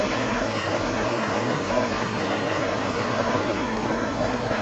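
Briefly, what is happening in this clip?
Steady hiss with a faint, even low hum: room tone, with nothing changing through the moment.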